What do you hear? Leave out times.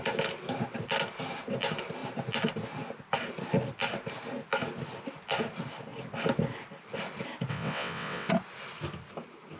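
Hand screwdriver working a screw at a plastic fitting on a wooden wall: irregular scraping, clicks and taps.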